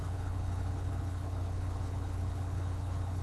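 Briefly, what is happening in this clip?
A steady low hum with a few faint steady higher tones, unchanging throughout, with no other sounds.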